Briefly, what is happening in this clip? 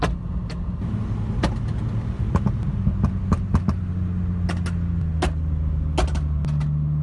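Steady engine and road drone heard from inside a car travelling at motorway speed.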